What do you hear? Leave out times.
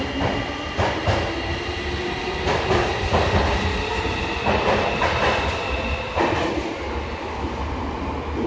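Tokyo Metro 05 series subway train accelerating, the whine of its permanent-magnet synchronous traction motors and inverter rising steadily in pitch, with a few knocks from the wheels over rail joints.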